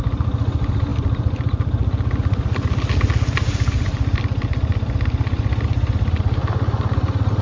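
Motorcycle engine running at a steady cruise while riding along a road, with a fast, even low firing pulse.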